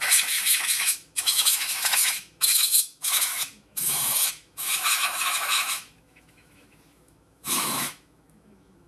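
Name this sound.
air duster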